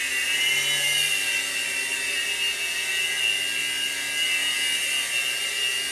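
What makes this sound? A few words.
RC helicopter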